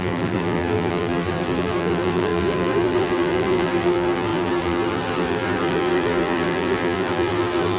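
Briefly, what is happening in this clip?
Roll-to-roll film printing machine running.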